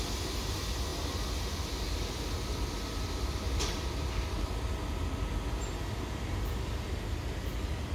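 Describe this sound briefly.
A train running on the rails with a steady rumble.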